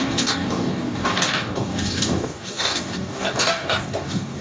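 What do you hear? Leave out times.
Steel bolts clinking and knocking against a sheet-steel tractor front blade as they are handled and set into the holes of its cutting edge, several sharp clanks over a steady mechanical hum.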